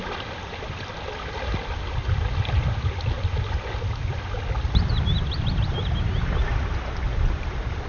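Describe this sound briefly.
Riverbank ambience: an uneven, low rumble of flowing river water.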